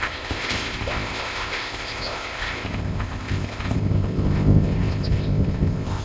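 Wind buffeting the microphone, a low rush that grows stronger about three and a half seconds in, with a few short high bird chirps.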